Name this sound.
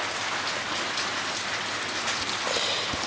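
rain, electric arc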